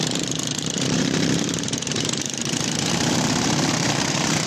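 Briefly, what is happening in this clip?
Engines of ride-on racing lawn mowers running hard, rising and falling in pitch as the mowers speed up and slow down.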